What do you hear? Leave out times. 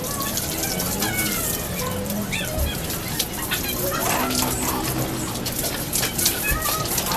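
Water from a garden hose spraying and splashing onto a motorcycle's bodywork, a steady hiss. Chickens and other birds call now and then in the background.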